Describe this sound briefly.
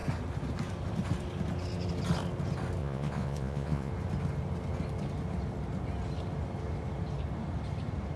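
Hooves of a thoroughbred racehorse clopping on a dirt track as it walks past close by, over a steady low outdoor rumble.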